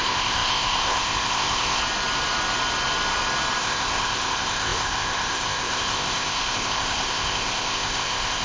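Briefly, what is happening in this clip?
Electric heat gun blowing hot air steadily.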